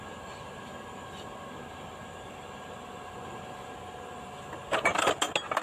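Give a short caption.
Steady machine hum in a car repair shop.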